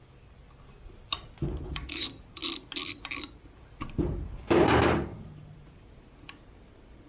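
Ratchet wrench clicking in short runs as a socket backs out the magneto bolts, with one louder metallic clatter about four and a half seconds in.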